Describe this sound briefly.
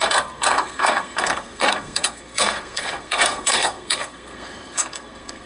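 Milling machine spindle running steadily with a whine while center-drilling a brass workpiece, rising in pitch as it comes up to speed.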